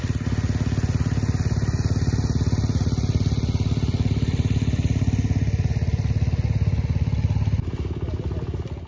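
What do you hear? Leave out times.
A small engine running steadily.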